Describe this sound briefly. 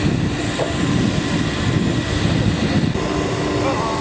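Aircraft engine running steadily: a loud, even rush with a constant whine.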